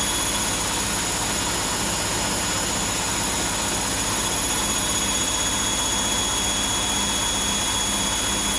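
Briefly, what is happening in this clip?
Arçelik 5900E front-loading washing machine's drum motor whining as it spins up to a high spin speed with a single wet bath towel as an unbalanced load.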